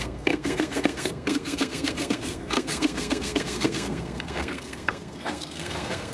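Hand scrubbing the inside of an empty plastic lead-acid battery case with a cloth: irregular rubbing and scraping against the cell partitions, with frequent small knocks of the plastic.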